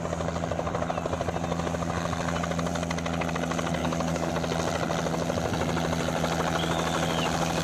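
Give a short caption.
Bell 407 helicopter's steady engine hum and fast rotor chop from its four-blade main rotor, growing steadily louder.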